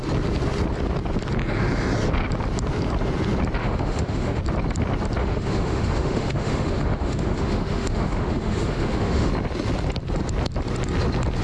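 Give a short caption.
Fishing boat running at speed through choppy sea: a steady engine drone under heavy wind buffeting the microphone and the rush of spray and wake along the hull.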